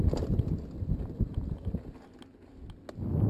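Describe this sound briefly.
Wind buffeting a helmet-mounted action camera's microphone as a mountain bike rides down a dirt singletrack, with rattle from the tyres and bike.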